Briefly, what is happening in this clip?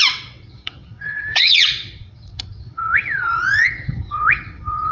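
Indian ringneck parakeet giving a string of short whistled calls, about a dozen, each sweeping up and down in pitch, with brief pauses between them.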